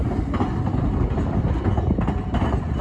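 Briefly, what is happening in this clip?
Orange Iyotetsu streetcar rumbling across the diamond crossing.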